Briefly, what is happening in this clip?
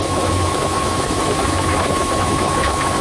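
Outboard motor driving a 16 ft aluminum Lund boat at cruising speed, about 25 mph: a steady, loud engine drone with a thin steady whine above it, and wind buffeting the microphone.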